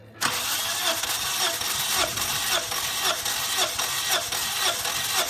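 Nissan QG18DE 1.8-litre four-cylinder engine being cranked over by its starter motor for a compression test, with the spark plugs out and a gauge in the first cylinder. It sets in about half a second in as an even chugging of about three pulses a second. The gauge reads 10 kg/cm², a healthy compression for this cylinder.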